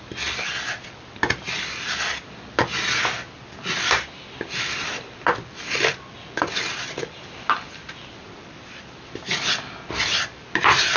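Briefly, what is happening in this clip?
Plastic spatulas scraping and spreading half-frozen chocolate ice cream mixture across the metal cold plate of a rolled-ice-cream maker, in a series of short rasping strokes.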